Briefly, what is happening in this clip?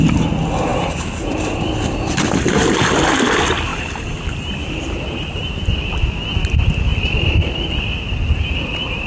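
A beaver running at full tilt collides with a pole.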